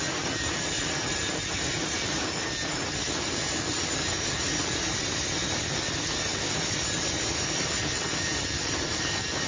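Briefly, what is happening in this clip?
Angle grinder with a cut-off disc cutting through a steel file held in a vise, running steadily with a constant high whine over the grinding noise.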